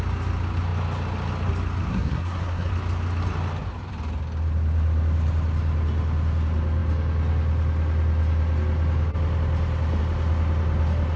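Small ferry boat's engine running steadily, heard from on board as a low drone; it grows louder about four seconds in and then holds.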